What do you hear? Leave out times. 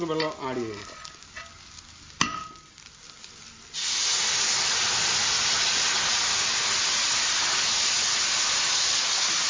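Water poured into a hot pot of sautéed rice and vegetables for pulao hisses and sizzles loudly.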